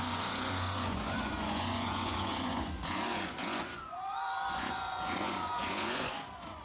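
Monster truck engine revving hard as the truck drives across the dirt arena and climbs a jump ramp. Its pitch surges up and down several times in the second half.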